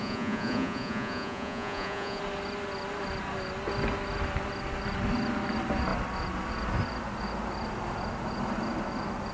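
A short, high chirp repeating evenly about three times a second, over a faint steady hum of pitched tones that breaks off about five and a half seconds in.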